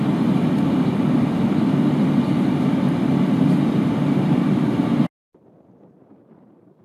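Steady low rumbling noise that cuts off abruptly about five seconds in, leaving near silence.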